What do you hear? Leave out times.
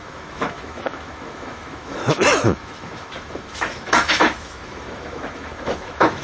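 Bricks from a brick chimney being taken down dropping onto the debris below: a string of irregular sharp knocks and clatters.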